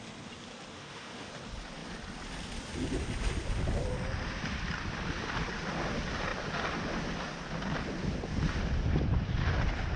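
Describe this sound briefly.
Wind rumbling on the microphone of a skier's camera while skiing downhill, with the hiss and scrape of skis turning on groomed snow that swells now and then.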